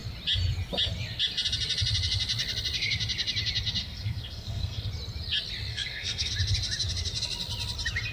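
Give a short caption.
Small woodland birds chirping and calling in quick, scattered notes.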